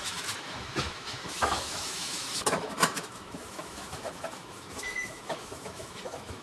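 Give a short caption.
Cloth scrubbing a stainless steel propane stovetop.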